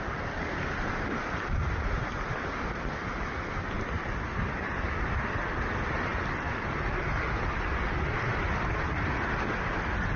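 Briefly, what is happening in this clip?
Rain falling steadily on concrete and muddy ground, an even hiss of drops throughout.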